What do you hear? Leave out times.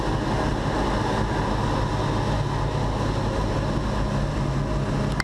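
Diesel engines of a New Holland CX820 combine harvester cutting wheat as it passes close by and a John Deere tractor standing beside it, running steadily with a constant low hum.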